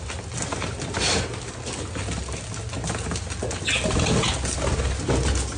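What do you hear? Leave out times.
Caged budgerigars feeding: scattered clicks of pecking at seed, mixed with soft bird calls, over a steady low hum.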